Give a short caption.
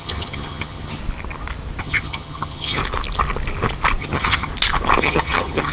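Close-miked chewing of king crab meat.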